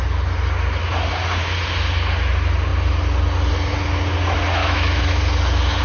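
A distant engine drones steadily as one faint, even hum, growing slightly louder. A heavy low rumble of wind buffeting the microphone runs underneath.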